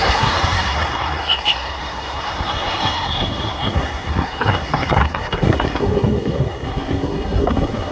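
Motorcycle running along a mountain road, heard from the rider's seat with wind rumbling on the microphone; the wind buffeting comes in harder gusts from about halfway through.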